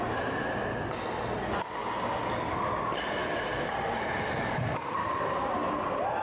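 A pickleball rally: paddles strike the plastic ball in sharp pops, several of them about a second or so apart, with short squeaks of shoes on a hardwood gym floor in between.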